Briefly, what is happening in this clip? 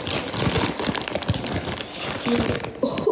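Plastic candy bag of Trolli sour octopus gummies crinkling and crackling as it is handled and opened.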